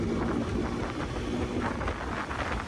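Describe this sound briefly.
Motorcycle engine running on the move, with wind buffeting the microphone.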